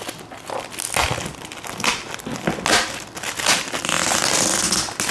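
Shiny metallic foil gift wrap crinkling and tearing as a small present is unwrapped by hand: sharp crackles about once a second, then a longer stretch of continuous crinkling about three and a half seconds in.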